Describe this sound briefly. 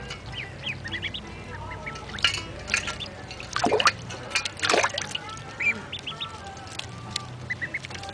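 Ducklings peeping in short, high calls over and over.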